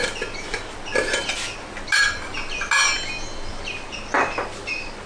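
Stainless steel kitchenware clinking: a steel canister and spoon knocking against steel pots on a gas stove, about five sharp clinks with scraping between them. Short, quickly repeated bird chirps join in the second half.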